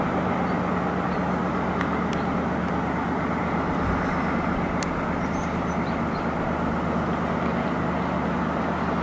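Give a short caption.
CSX diesel-electric locomotive working hard at full throttle (notch 8), its engine a steady, heavy drone as it pulls its train toward the listener.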